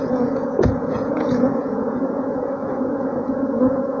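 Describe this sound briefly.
A swarm of bees buzzing steadily in a termite mound, the colony stirred up and described as very fierce.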